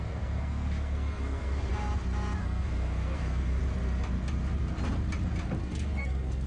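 Low, steady hum of a zoo visitor tram's tow vehicle moving slowly past at close range.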